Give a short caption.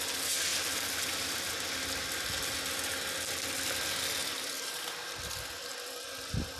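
Steady drone of an Amtrak P42DC diesel locomotive idling.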